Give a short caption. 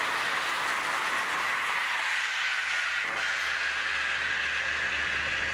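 Hybrid rocket engine on a horizontal ground test stand, blasting its jet out as a loud, steady rushing noise.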